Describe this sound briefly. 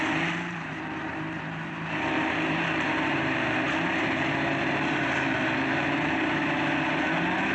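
Chainsaws cutting up felled tree trunks, their engine pitch dipping and rising repeatedly under load, over the steady running of a trailer-mounted wood chipper's engine.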